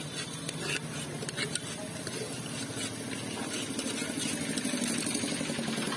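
A motor vehicle engine running, its pitch slowly rising and its level growing. A few light knife scrapes against a steel pot sound about a second in.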